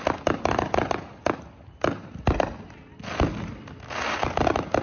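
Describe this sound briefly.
Aerial fireworks going off in quick succession: many sharp bangs, a few deeper booms, and stretches of crackling from crackle-effect shells.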